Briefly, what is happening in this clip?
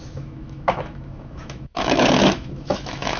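A tarot deck being riffle-shuffled on a tabletop: sharp card taps and flicks as the deck is split and handled.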